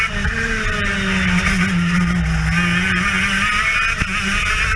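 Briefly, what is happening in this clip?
TM KZ10B two-stroke kart engine at race speed.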